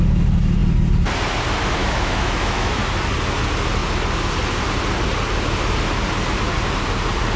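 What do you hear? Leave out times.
Steady rushing hiss of a ferry's churning wake water.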